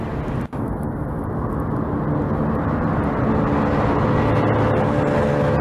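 Road traffic noise that grows louder over a few seconds, with a steady engine hum coming in about halfway through.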